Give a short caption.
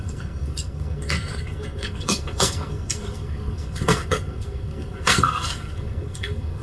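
Spoons and forks clinking against plates and bowls during a meal, with chewing, over a steady low hum.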